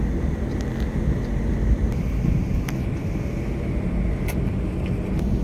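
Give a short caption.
Inside a moving car's cabin.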